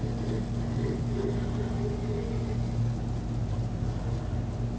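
Steady low mechanical hum, one even tone with a fainter higher one above it, unchanging throughout.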